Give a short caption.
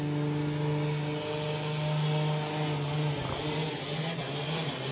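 Diesel engine of a 3.5-tonne sport-class pulling tractor running flat out under full load as it drags the brake sled.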